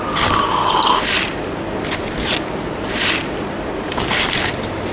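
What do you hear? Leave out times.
Pothos leaves and stems rustling and crackling as they are handled and set into a glass vase, in short irregular bursts with a few sharp clicks, over a faint low hum.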